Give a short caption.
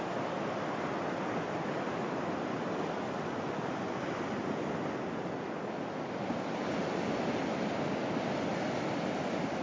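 Small, ankle-to-shin-high ocean surf breaking and washing up the sand in glassy, windless conditions.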